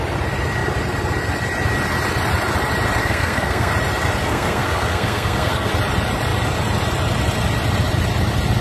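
Heavy truck engines idling: a steady low rumble, with a faint steady high tone over it.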